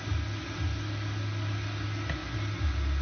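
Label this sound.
rumble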